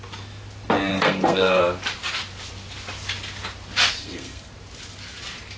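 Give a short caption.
A hand tool scraping quickly back and forth along the edge of a fiberglass composite fuselage, trimming off the mould flash.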